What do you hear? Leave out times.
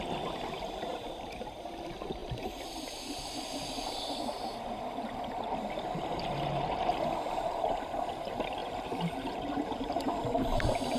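A scuba diver breathing underwater through a regulator.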